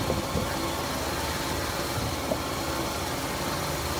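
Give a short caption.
Automatic toilet paper band saw log-cutting machine running steadily, with a steady high whine over its mechanical noise and occasional short knocks.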